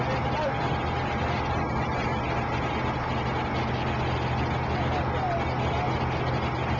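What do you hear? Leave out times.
A steady engine hum runs throughout, with indistinct voices and chatter over it.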